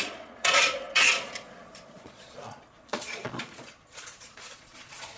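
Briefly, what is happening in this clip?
Metal tongs scraping back and forth across a cast-iron griddle plate on a kettle grill, clearing off toasted-bun crumbs.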